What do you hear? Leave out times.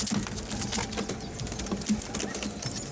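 Scattered light knocks and taps.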